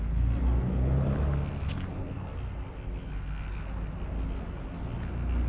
Mostecká, Mariánské Radčice, Tschechien - village walk
strolling around in Mariánské Radčice village (Sony PCM D50, Primo EM172)